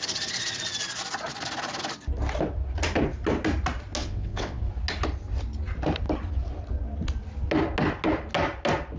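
Sandpaper rubbed by hand along a wooden rail, a dense scratchy rustle that stops about two seconds in. Then a wooden mallet knocks on the wooden joint pieces of a couch frame, sharp knocks in irregular groups, loudest in a quick run of about seven near the end.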